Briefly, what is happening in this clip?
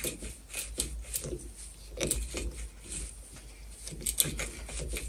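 Pocket-knife awl being twisted into a block of softwood, giving faint, irregular scraping and small creaking clicks as the steel point grinds into the wood fibres. The awl is blunt and bores slowly.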